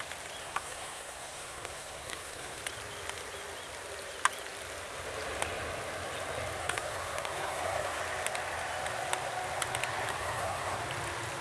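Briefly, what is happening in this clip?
Rain falling steadily on a lake's surface.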